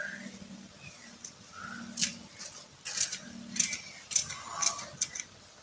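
Scissors cutting through silk fabric: a few faint, quick snips in the second half.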